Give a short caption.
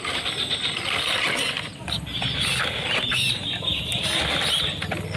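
Small RC pickup truck driving over dirt: its electric motor and gearbox whir steadily while the tyres crackle over soil, twigs and dry leaves.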